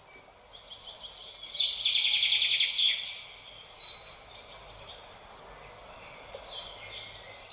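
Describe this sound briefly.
Birdsong.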